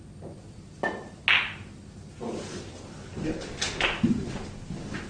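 A snooker cue tip strikes the cue ball, and a moment later the cue ball hits the object ball with a sharp, ringing click, the loudest sound here. Smaller knocks and low thuds follow as the balls run on and drop.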